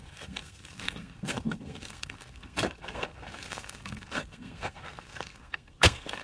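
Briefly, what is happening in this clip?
Kindling being snapped and laid in a rock fire ring: a run of sharp cracks and knocks of wood and charcoal.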